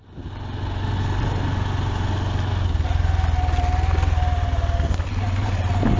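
Honda Livo's 110 cc single-cylinder four-stroke engine running steadily under way, with a fast, even beat. A thin steady whine joins about two and a half seconds in.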